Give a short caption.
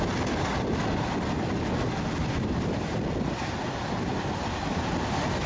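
A freight train of open box wagons rolling past at speed: a loud, steady noise of steel wheels running on the rails.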